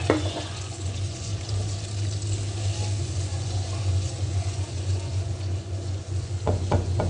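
Freshly added water bubbling with fried masala in a pan as a plastic spatula stirs it, over a steady low hum. A few light knocks of the spatula against the pan come at the start and near the end.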